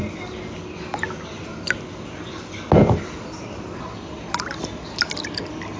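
Liquid being poured and dripping into a bowl, with scattered small clicks and one sharp knock about two and a half seconds in.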